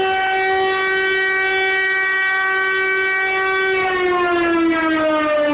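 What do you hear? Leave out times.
Civil-defense-style siren sounding an emergency alarm.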